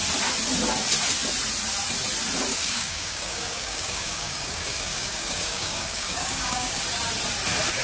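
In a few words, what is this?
spray gun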